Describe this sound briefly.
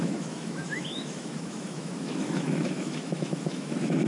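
Scattered light clicks and knocks of fishing tackle being handled in a boat while a drop-shot rig is tied.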